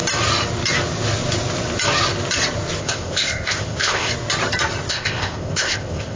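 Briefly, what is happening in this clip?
Stir-fried giblets sizzling in a hot pan while a spatula scrapes and clicks through them.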